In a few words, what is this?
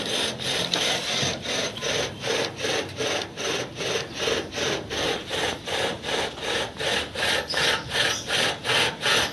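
hand saw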